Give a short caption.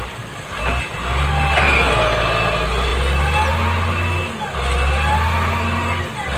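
Motor grader's diesel engine working under load as it climbs over a soil mound, a deep rumble that dips and comes back several times.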